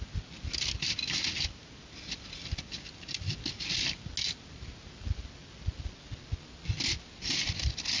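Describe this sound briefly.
Small plastic building bricks clicking and clattering against each other and a plastic plate as hands sort through them.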